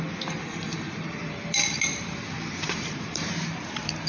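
Utensil clinking against a glass bowl while paste is scooped out: two short ringing clinks close together, then a single sharp tap.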